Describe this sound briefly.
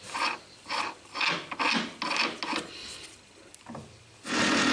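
Metal lathe running with a hand wire brush scrubbing the threads of a spinning threaded rod, a steady loud rasping.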